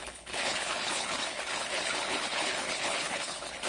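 Dried red chili peppers rustling and crackling as gloved hands toss them with a damp towel in a stainless steel bowl, the brittle pods clicking against the metal. It starts about half a second in and keeps on steadily until just before the end.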